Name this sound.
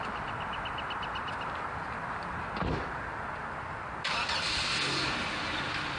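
car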